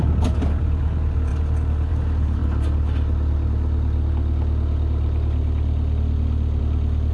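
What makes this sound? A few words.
loader engine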